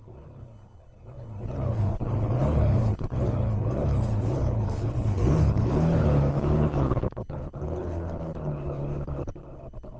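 Honda CD185T 180cc four-stroke twin engine, running quietly at first, then revving up and down over and over from about one and a half seconds in, before settling to a steadier note near the end.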